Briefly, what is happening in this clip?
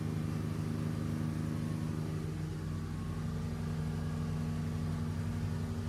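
Twin Volvo Penta KAD300 diesel sterndrive engines running steadily at cruising speed on the plane, about 3300 RPM, heard from the helm with wind and water noise.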